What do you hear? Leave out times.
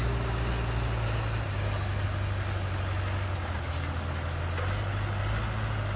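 Diesel engines of a squash harvester and a forklift running steadily.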